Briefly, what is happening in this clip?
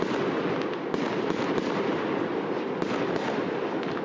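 Aerial fireworks display: a dense, unbroken run of shell bursts and crackle.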